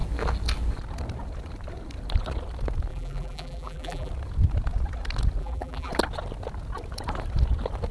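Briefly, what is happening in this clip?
A man chewing a mouthful of rice and jengkol balado, with wet mouth sounds and scattered small clicks as he eats by hand.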